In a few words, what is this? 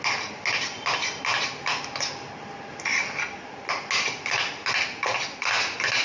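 spoon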